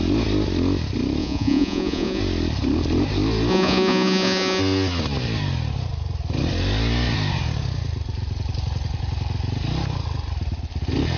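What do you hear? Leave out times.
Enduro dirt bike engine revving up and down again and again as its rear wheel struggles in ruts too deep to ride out of, with clattering from the bike.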